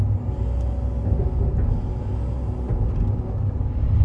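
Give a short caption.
Cat 323 hydraulic excavator's diesel engine running as the boom and arm are worked, heard from inside the cab: a steady low rumble with a faint steady whine on top.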